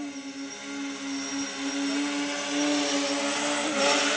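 450-size quadcopter's four SunnySky brushless motors and propellers humming steadily, growing louder as the quad descends and comes in close to land.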